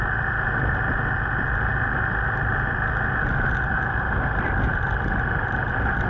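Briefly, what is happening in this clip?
Steady road noise of riding along a highway: a continuous engine hum with wind and tyre rush, as heavy trucks and a bus pass close alongside.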